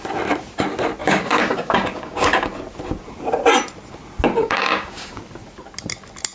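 Small black metal CPU-cooler mounting parts, brackets and screw-in standoffs, clicking and clattering against each other and the tabletop as they are handled and fitted together. The taps come irregularly and die down in the last second or two.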